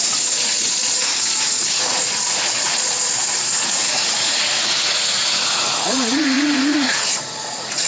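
Garden hose pistol-grip spray nozzle hissing as a jet of water sprays onto grass and a toddler's bare feet; the spray shuts off near the end.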